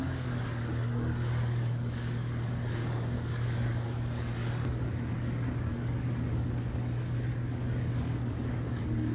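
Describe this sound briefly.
Sea-Doo Fish Pro jet ski running at a steady cruising speed, its engine holding an even pitch over the rush of water spray off the hull and wind on the microphone.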